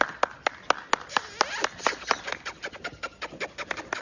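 A rapid, irregular run of sharp clicks, several a second, with a faint rubbing hiss between them.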